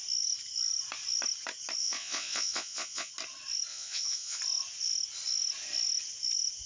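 Crickets chirping steadily in an even pulse, about two chirps a second. About half a second in, a quick run of about ten sharp knocks, some four a second, lasting a little over two seconds.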